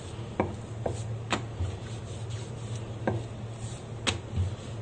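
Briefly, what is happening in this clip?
A rolling pin rolls out thin papri dough on a greased work surface.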